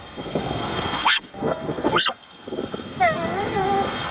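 Long-haired chihuahua barking at breaking waves in short, sharp, high yaps. There are three of them: about a second in, about two seconds in, and just before the end.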